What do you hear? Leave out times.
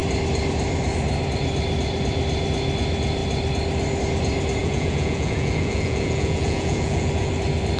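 HGMU-30R diesel-electric locomotive running steadily as it moves slowly along the track: a deep, even engine drone with a steady whine above it.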